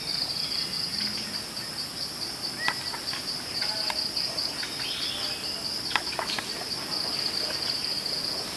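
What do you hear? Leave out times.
Steady insect chorus, a continuous high, slightly pulsing trill.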